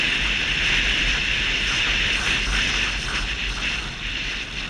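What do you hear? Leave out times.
Vespa 250 GTS scooter's single-cylinder engine pulling away.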